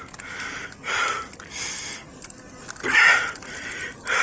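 A cyclist panting hard, about one heavy breath a second, the loudest a little past three seconds in: the strain of pedalling up a long climb.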